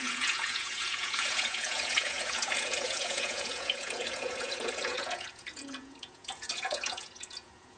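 Milk pouring in a steady stream from a plastic packet into an empty stainless steel pot. The pour thins to a few drips and splashes about five seconds in and stops about seven seconds in.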